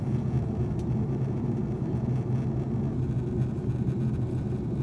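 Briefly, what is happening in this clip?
Steady cabin noise of an Airbus A330-300 in flight, heard from a window seat.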